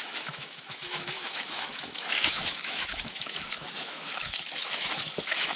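Footsteps crunching and rustling through dry leaf litter and undergrowth as a handler and a leashed tracking dog move along a blood trail; the sound is a steady run of short irregular crackles.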